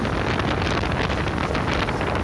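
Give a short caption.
Train running on the track, heard from the open door or window with wind on the microphone and the wheels clattering over the rails.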